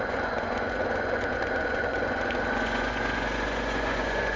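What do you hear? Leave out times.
Suzuki V-Strom DL650's V-twin engine running under way.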